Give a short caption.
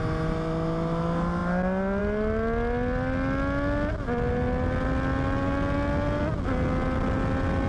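Triumph Street Triple 765 RS inline-three engine through a Yoshimura exhaust.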